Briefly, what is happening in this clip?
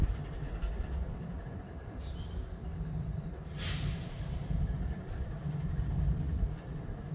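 GE ES40DC diesel locomotive's GEVO-12 V12 engine idling steadily with a low rumble.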